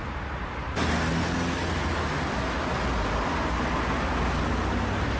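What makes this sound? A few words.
traffic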